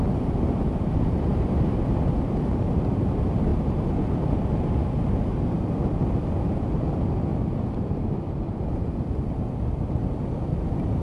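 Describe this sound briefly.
Honda CB500X motorcycle under way at road speed, its parallel-twin engine running steadily beneath heavy wind rush on the camera microphone.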